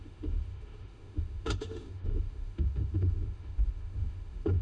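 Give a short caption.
A hooked fish splashing at the surface beside a small boat, over a steady low rumble.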